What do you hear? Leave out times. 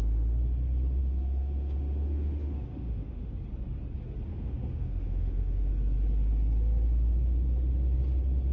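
Low, steady rumble of a car driving in city traffic, heard from inside the cabin: engine and road noise.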